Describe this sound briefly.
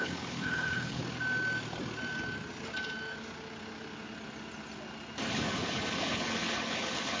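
Heavy construction machinery running with a low engine hum.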